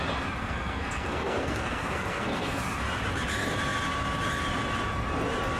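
Electric train running along the track, heard from inside the front cab: a steady rumble and rush of wheels on rail. A steady high tone sets in about one and a half seconds in and holds.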